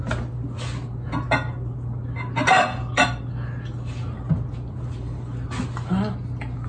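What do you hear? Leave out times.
Kitchenware being handled: scattered clinks and knocks as a glass mixing bowl is taken out and handled.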